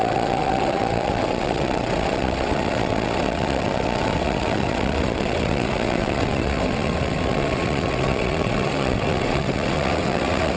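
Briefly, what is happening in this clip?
Sodi RT8 rental kart's single-cylinder four-stroke engine running at speed, heard from on board.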